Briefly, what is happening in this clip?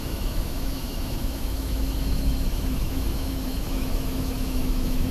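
Intercity bus's diesel engine droning with road noise, heard inside the cabin while driving.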